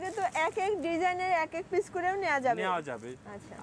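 Speech only: a person talking steadily, with no other sound standing out.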